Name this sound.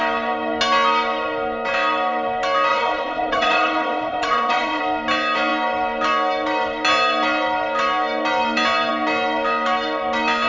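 church bell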